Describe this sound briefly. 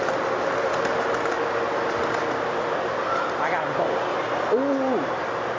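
O scale model passenger train running past close by, a steady rumble of metal wheels on the rails and the locomotive's motor hum that holds evenly throughout.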